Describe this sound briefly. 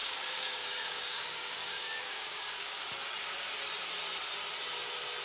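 Angle grinder with a grinding wheel grinding steel, the motor's whine dipping each time the wheel is pressed into the work and rising again as it eases off.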